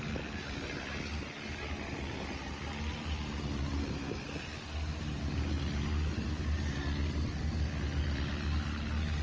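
An engine running steadily with a low drone, growing a little louder about halfway through.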